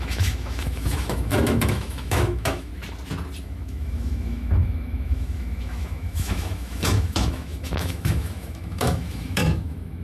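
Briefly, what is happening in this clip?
Rail-car toilet flushing.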